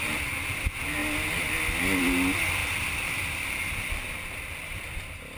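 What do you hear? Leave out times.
Honda enduro motorcycle engine heard on board at race pace, revving up and dropping back again and again as the rider accelerates and shifts between corners, with knocks and rattles from the bike over rough ground.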